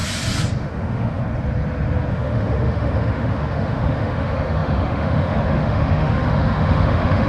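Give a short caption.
ČD class 150 electric locomotive running light and approaching at low speed; its steady running hum with a held whine grows louder throughout as it draws near.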